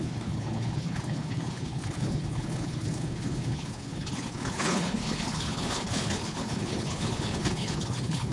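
Dirt late model race car engines running in the pits, one car driving past on wet dirt. The sound is steady, with a louder surge about halfway through.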